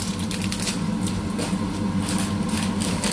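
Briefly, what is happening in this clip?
Dry pancit canton noodles tipped from a plastic bag into a hot wok: the plastic crinkles and the brittle noodles crunch over the crackle of sizzling meat and vegetables, with a steady low hum beneath.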